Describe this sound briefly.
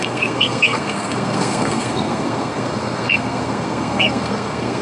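Young pullet chickens, five to seven weeks old, peeping in many short, high calls, scattered irregularly and often several in quick succession.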